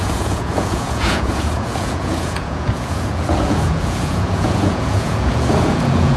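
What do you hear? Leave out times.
Paint roller rolling wet paint onto wood clapboard siding: a steady rubbing swish with small scattered clicks.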